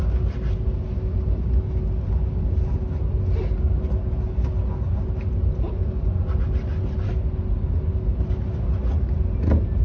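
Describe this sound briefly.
Steady low rumble with a faint constant hum, with a few soft knocks and taps as a leather shoe is turned over and set down on a table.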